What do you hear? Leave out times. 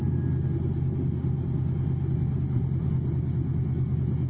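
Steady drone of a helicopter engine: a low, even rumble that holds one pitch without rising or falling.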